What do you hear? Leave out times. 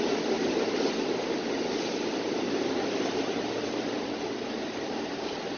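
R46 subway train running through the station.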